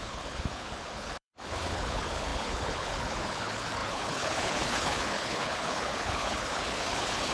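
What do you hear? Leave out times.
Atlantic surf breaking and washing up the beach in a steady rush.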